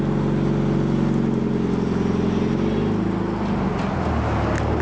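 Subaru BRZ's 2.0-litre flat-four boxer engine idling through its newly fitted exhaust. The note drops slightly about three seconds in.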